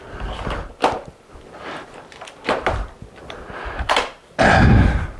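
Plastic parts of a 4 HP, 8-gallon shop vac being handled and fitted back together: scattered clicks and knocks, then a louder thunk near the end.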